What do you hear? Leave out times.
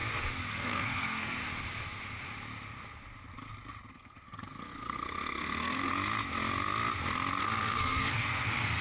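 Dirt bike engine revving hard and changing pitch as the throttle opens and closes, heard from on board the moving motocross bike.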